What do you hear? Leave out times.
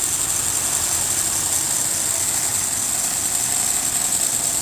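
An engine idling with a steady low rumble that does not change, over a constant high-pitched hiss.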